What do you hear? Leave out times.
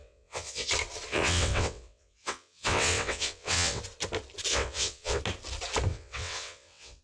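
Plastic and metal parts of an Xbox One S console being handled during reassembly: bursts of clicking, knocking and scraping as components are fitted and the plastic casing is pressed back into place.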